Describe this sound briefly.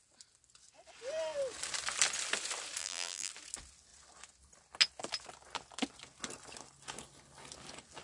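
Footsteps crunching and scuffing on loose gravel and dry stony earth.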